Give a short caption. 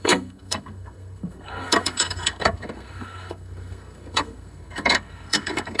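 Hand wrenches clinking on a sway bar link as a mini pipe wrench holds the link and a combination wrench works its nut: scattered sharp metal clicks and clanks.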